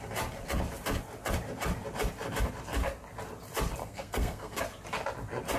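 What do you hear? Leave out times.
Kitchen knife chopping finely on a cutting board.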